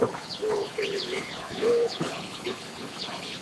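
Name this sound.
chicken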